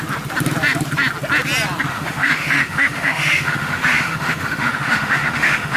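A large flock of domestic laying ducks quacking: many overlapping calls in a dense, unbroken chorus over a steady low hum.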